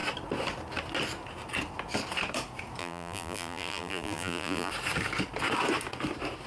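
Cardboard action-figure box being opened by hand: irregular rustles, scrapes and small clicks of the card flaps being pulled open.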